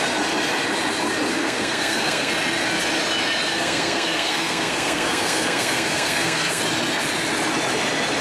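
CSX double-stack intermodal freight train's container cars rolling past: a steady, loud run of steel wheels on the rails that goes on without a break.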